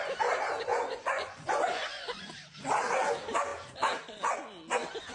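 Dogs barking, a run of short sharp barks with a brief pause about two seconds in.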